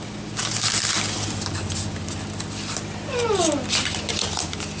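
Pokémon trading cards handled and fanned through by hand: light papery clicks, snaps and rustles, loudest about a second in and again near the end. A short pitched sound slides down in pitch about three and a half seconds in.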